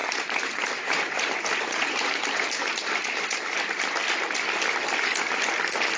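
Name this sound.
applause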